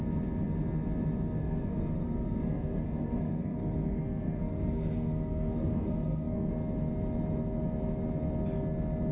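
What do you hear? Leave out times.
Airbus A320 turbofan engines at takeoff thrust, heard from inside the cabin over the wing during the takeoff roll and lift-off: a loud, steady drone of several held tones over a deep rumble.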